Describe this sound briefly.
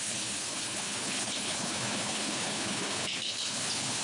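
A tied roll of meat and cremini mushrooms sizzling steadily in hot oil in a stainless steel pot.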